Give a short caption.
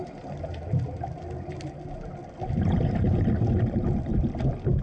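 Scuba diver breathing through a regulator underwater: about four breaths, each a long low bubbling as the breath is exhaled and a short sharp hiss as air is drawn in.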